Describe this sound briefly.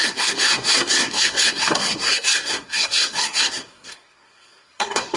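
Hand hacksaw cutting through the metal body of a spark plug clamped in a vise, with quick, even back-and-forth strokes. A few strokes start it off.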